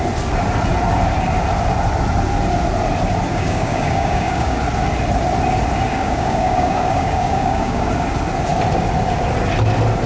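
Steady low rumble and hum of a moored ferry's onboard machinery and ventilation, heard inside the ship's bathhouse, with a single dull thump near the end.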